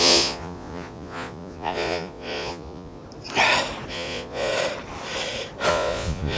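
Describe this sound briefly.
A person breathing hard in short gasps and puffs.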